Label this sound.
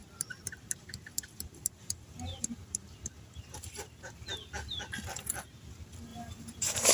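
mixing bowl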